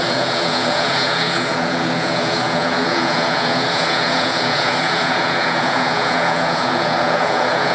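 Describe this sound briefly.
ATR 72-600 turboprop's Pratt & Whitney PW127 engines and propellers running as the aircraft taxis close by.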